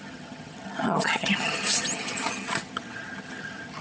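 A few small, sharp clicks and taps: a round magnet set down onto the stamp positioning tool's metal base to hold the paper, with fingers handling the tool.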